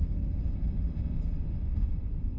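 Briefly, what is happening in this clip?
A vehicle driving slowly: a steady low rumble of engine and road noise.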